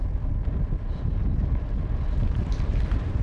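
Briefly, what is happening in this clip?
Wind buffeting the microphone of a riding mountain biker's action camera.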